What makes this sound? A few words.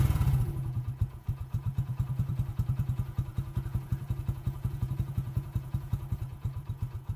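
motorcycle engine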